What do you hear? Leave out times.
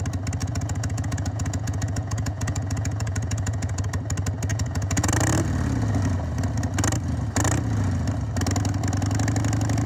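A 2002 Harley-Davidson Sportster XLH883's air-cooled, carbureted OHV V-twin starts: a first short burst fades.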